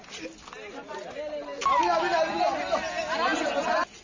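A group of men's voices chattering and calling out over one another, quieter at first, with one voice louder from about two seconds in.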